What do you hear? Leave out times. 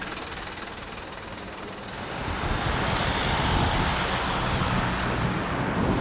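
Wind rushing over a bicycle-mounted camera's microphone, mixed with road traffic.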